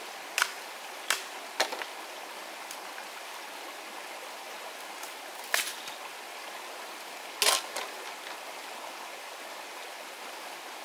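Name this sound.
machete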